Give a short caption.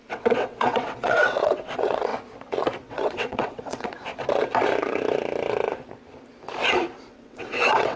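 Handling noise of plastic toys: a small doll being set on and moved about a toy toilet, scraping and knocking against it and the table in irregular bursts.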